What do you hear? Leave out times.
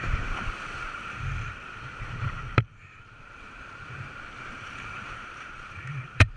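Whitewater rapids on a steep creek heard from a kayak running them: a steady rush of water with uneven low thuds.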